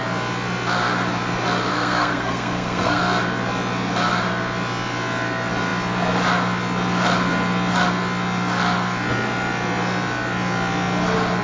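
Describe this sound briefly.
Corded electric hair clippers buzzing steadily while trimming short hair at the back of the head.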